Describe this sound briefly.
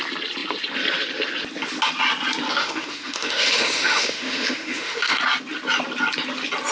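Eating noodles from a steel bowl: a metal spoon clinking and scraping against the bowl at irregular intervals, with wet slurping and chewing between the clinks.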